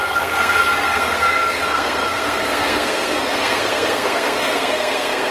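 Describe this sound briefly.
Level-crossing warning bell.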